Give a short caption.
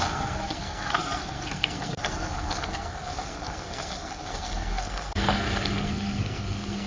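Dried figs simmering in red wine in a stainless steel pot, stirred with a silicone spatula: wet stirring and bubbling sounds.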